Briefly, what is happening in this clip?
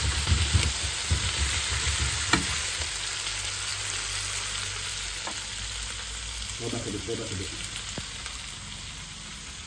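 Sliced vegetables (onion, pumpkin, okra and tomato) sizzling in hot oil in a frying pan as they are stirred.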